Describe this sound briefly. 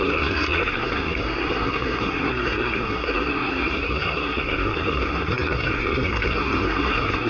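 Wind rushing over a bike-mounted camera's microphone, with road-bike tyres running on tarmac, while riding at speed.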